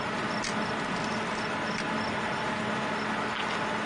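Four sharp clicks at uneven intervals, the first a quick double, over a steady hiss and a faint low hum: a film still camera's shutter being fired.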